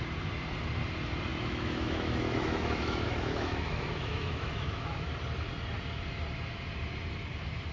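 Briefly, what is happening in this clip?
Twin-engine Airbus A320-family airliner's jet engines running as it rolls along the runway, a steady low rumble.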